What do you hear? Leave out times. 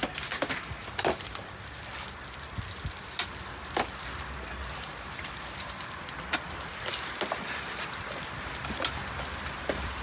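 Metal meat hooks clinking and knocking against rebar bars laid across the mouth of a tandoor as marinated lamb pieces are hung.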